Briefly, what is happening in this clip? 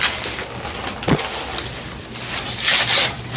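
Wrapping paper tearing and crinkling and tissue paper rustling as presents are unwrapped by hand, in irregular crackles and short bursts.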